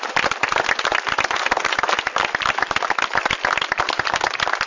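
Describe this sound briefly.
Crowd applauding: a quiet start.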